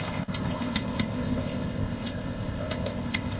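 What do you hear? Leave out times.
A ship's engine running steadily, heard on deck as a constant hum with a low rumble.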